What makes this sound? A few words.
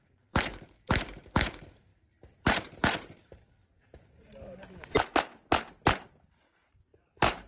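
pistol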